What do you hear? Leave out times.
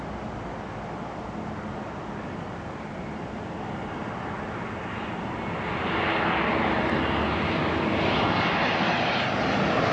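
Airbus A321-231 jet airliner on final approach passing low overhead, its two IAE V2500 turbofans running on approach power with landing gear down.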